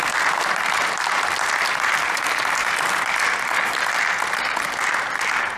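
Applause from members of parliament at the end of a speech: many hands clapping, thinning and dying away near the end.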